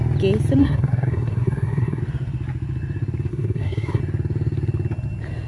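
Small motorcycle engine running steadily at low revs, easing off a little near the end.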